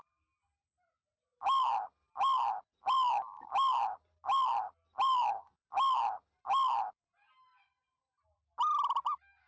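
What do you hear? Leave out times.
Zebra dove calling in repeated short coos. A quick run of notes opens.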